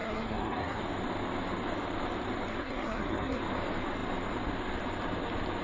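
Steady rushing background noise, even and unbroken, with no clear pitch or rhythm.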